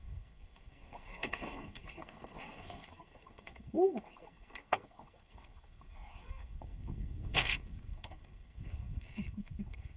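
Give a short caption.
Scattered sharp clicks and knocks from handling the fishing line and a freshly caught squid in a small boat, over a low steady rumble.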